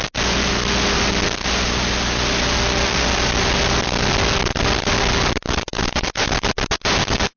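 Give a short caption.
Loud hiss and static from an analog FPV video link's audio channel, with a steady low hum underneath.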